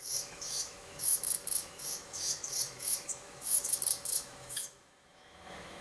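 Black redstart nestlings begging with a rapid run of short, very high-pitched calls, about three a second, while an adult feeds them at the nest. The calls stop about four and a half seconds in.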